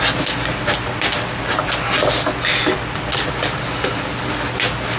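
Scissors cutting into the packing tape and cardboard of a shipping box: faint, irregular snips and clicks, more than a dozen, unevenly spaced.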